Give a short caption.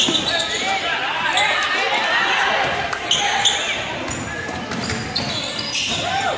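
Basketball game in a gymnasium: a basketball bouncing on the hardwood floor as players dribble, under indistinct calls and shouts from players and spectators.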